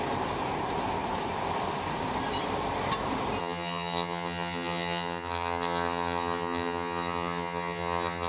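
Diesel-hauled train running over the track: a steady rumble and rattle of wheels on rail, with a high wheel squeal that comes and goes several times.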